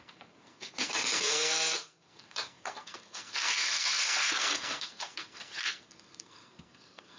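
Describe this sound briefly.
Cordless drill driving screws into garage door hardware in repeated short bursts, several opening with a rising whine as the motor spins up.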